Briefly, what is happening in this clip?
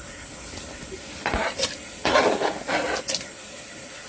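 Diced raw potatoes sliding off a plastic cutting board and dropping into a pot of water: an irregular scatter of knocks and small splashes.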